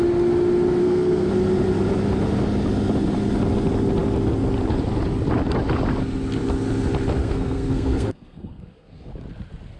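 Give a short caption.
Bass boat's outboard motor running at speed over the lake with wind and water rush.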